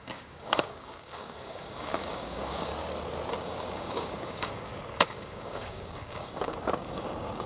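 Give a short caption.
Skateboards rolling on smooth concrete, with a steady rolling noise broken by many sharp clacks of the boards hitting the concrete.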